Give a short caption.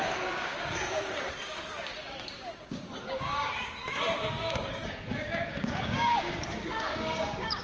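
A basketball bouncing on a hardwood gym court during play, with players' and spectators' voices and calls echoing in a large gym.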